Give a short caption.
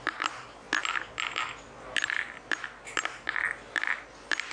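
Rapid, irregular clinking and clattering of small hard objects.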